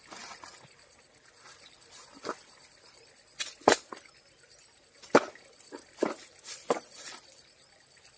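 A steady high-pitched buzz, with several sharp knocks and rustles; the loudest knock comes about three and a half seconds in.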